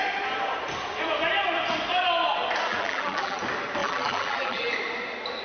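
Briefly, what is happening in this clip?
Futsal match in an echoing sports hall: the ball is kicked and bounces with repeated sharp knocks on the hard court floor, while players shout and call out.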